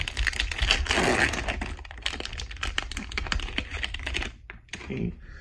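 Plastic wrapper of a trading-card pack crinkling and tearing open: a dense run of crackles and rustles that dies down about four and a half seconds in.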